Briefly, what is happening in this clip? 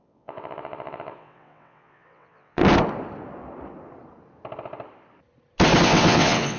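Machine-gun fire in several short bursts.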